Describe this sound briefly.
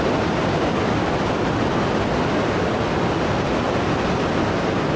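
Sea surf breaking and washing up a sandy beach.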